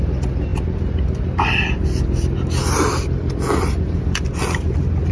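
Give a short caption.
A person slurps noodles and chews in short noisy bursts, with small clicks, over a steady low mechanical hum.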